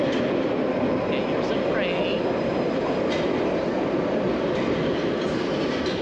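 London Underground Piccadilly line tube train pulling into the platform, a steady loud rumble of wheels and motors.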